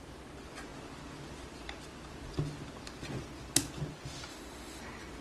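Scattered light clicks and taps from handling a GoPro in an aluminum camera cage with a small LED light and microphone adapter mounted, about half a dozen, with one sharp click a little before four seconds in.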